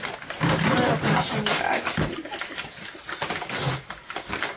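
Plastic poly mailer bag rustling and crinkling as it is handled and cut open with scissors, with scattered small clicks. A short low vocal sound comes about a second in.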